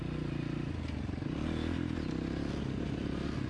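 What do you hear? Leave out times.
ATV engine running as the machine rides along at low speed.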